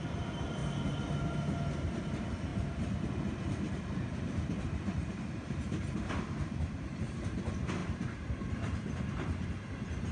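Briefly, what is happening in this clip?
Freight train rolling past close by.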